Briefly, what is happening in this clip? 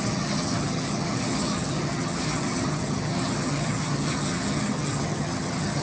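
Tractor with a tractor-mounted heat-impact thermal weeder running steadily while it works along a vine row, a loud, even mechanical drone.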